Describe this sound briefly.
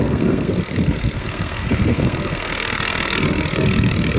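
MD 520N NOTAR helicopter hovering overhead: its single turbine engine and main rotor running steadily, with no tail rotor.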